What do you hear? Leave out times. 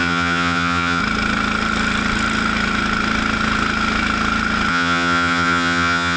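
Allis-Chalmers HB-112 garden tractor engine running steadily while the tractor drives a 48-inch Sweepster rotary broom through snow, with a steady high whine over the engine note.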